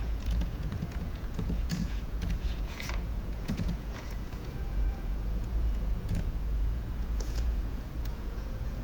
Sound effects > Other mechanisms, engines, machines
20250515 1807 keyboard phone microphone
atmophere, field, recording